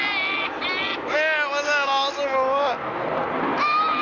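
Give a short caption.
A young child screaming with excitement in a string of high-pitched, wavering shrieks.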